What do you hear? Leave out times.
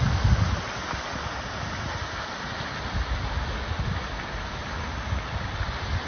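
Water from a large tiered stone fountain splashing down into its basin.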